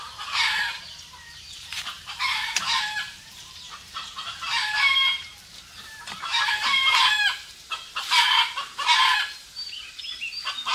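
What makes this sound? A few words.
chicken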